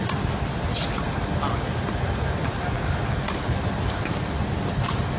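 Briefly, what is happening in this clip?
Tennis ball dropped to bounce on a hard court and struck with a racket, heard as a few scattered sharp pops over a steady low rumble.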